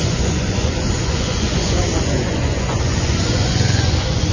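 Compressed air hissing steadily from a paint-shop air gun on a car body.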